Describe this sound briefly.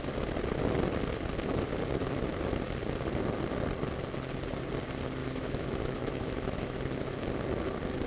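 Airflow rushing over a camera mounted on a Diamond 2500 model plane, swelling and easing with the airspeed.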